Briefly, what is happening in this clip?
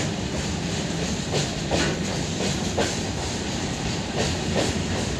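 Goods train of empty BFNS flat wagons rolling along the track: a steady rumble with many wheel clicks over the rail joints.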